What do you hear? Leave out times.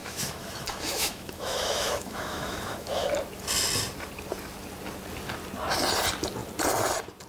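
Eating sounds: jjapagetti black-bean noodles slurped and chewed, with chopsticks and metal tongs clicking against ceramic bowls and a plate. Sharp clicks throughout.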